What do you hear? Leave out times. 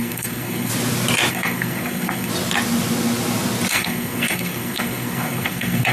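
Irregular small plastic clicks and taps from a 3M no-polish LC fiber connector and its insertion tool being handled and fitted together on a tabletop.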